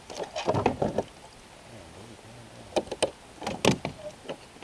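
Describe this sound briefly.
Knocks and clatter against a kayak hull as a fish and fishing gear are handled.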